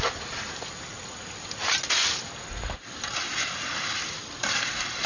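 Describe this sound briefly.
Gritty scraping of a mason's tool working cement mortar and gravel, in separate strokes.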